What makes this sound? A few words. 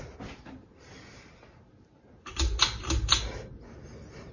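handling noise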